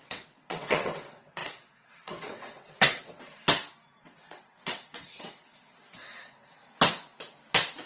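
Small rubber mini basketball bouncing on a hard floor as it is dribbled: a series of sharp thuds. The loudest come in two pairs, one near the middle and one near the end, each pair about three quarters of a second apart.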